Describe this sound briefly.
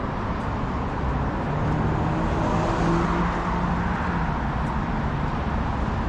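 Steady road-traffic noise from running vehicles.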